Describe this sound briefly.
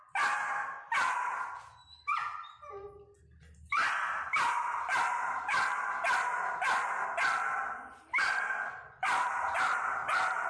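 Golden retriever puppy barking again and again at an adult dog.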